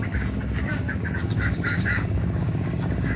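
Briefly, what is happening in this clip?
Birds calling in clusters of short, quickly repeated notes, over a steady low rumble.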